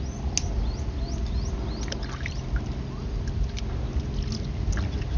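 Shoreline background noise: a steady low rumble, with scattered faint high chirps and ticks over it.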